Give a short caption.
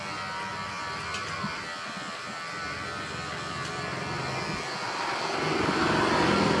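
Electric hair clippers buzzing steadily as they cut short hair.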